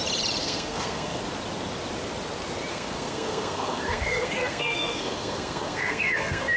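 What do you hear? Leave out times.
Small birds singing short, high, twittering phrases on and off over a steady outdoor background hiss.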